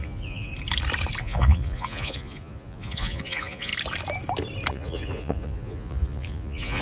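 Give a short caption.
A stream of water pouring and splashing into a pool skimmer full of leaves and water.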